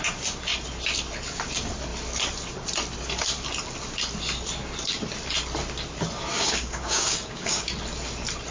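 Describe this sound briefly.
Close-up eating sounds: chewing with many small scattered clicks, from the mouth and from chopsticks against bowls.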